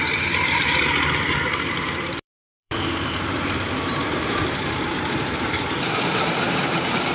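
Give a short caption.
Kubota rice combine harvester's diesel engine running steadily under load as the machine drives and cuts ripe rice, with the rumble of its cutting and threshing gear.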